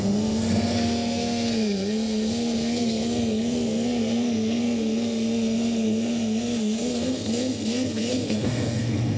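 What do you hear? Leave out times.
Turbo-diesel pickup trucks pulling a sled at full throttle. The first engine's note holds steady.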